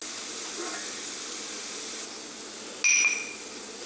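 Cashew nuts frying faintly in ghee in a small pan while a spoon stirs them; about three seconds in comes a single ringing metal clink.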